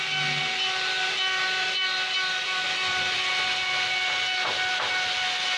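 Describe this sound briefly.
DCK KMR04-12 electric wood router running with a steady whine over a hiss as its bit cuts flutes into a wooden board.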